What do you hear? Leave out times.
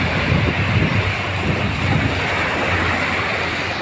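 Small waves washing up and draining back on a sandy beach, with wind buffeting the microphone.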